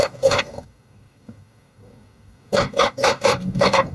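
Kitchen knife chopping apple into cubes on a cutting board: quick chops about four a second, a short run, then a pause of about two seconds, then a second run of chops.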